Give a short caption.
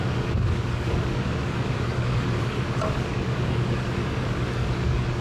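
Putzmeister TK70 concrete pump's engine running steadily.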